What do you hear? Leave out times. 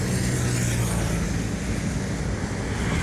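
Road traffic: cars and motorcycles driving past, with tyre and engine noise rising and falling.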